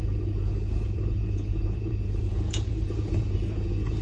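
Steady low hum with one light click about two and a half seconds in.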